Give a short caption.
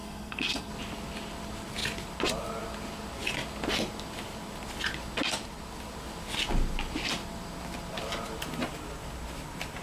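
A tarot deck being shuffled by hand: a long run of papery clicks and riffles.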